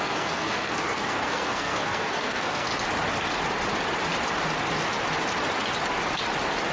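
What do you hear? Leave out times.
Rain falling steadily on wet stone paving slabs, drops splashing on the surface, with a few sharper single drop ticks standing out.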